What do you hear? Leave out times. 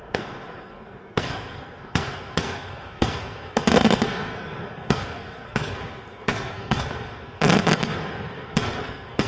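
Daylight fireworks.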